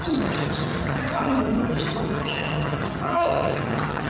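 Table tennis ball clicking off paddles and the table in a rally, a sharp hit every second or so, with voices talking in the echoing hall.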